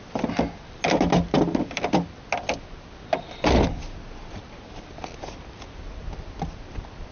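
A quick run of knocks and clatters, then one loud thump about three and a half seconds in.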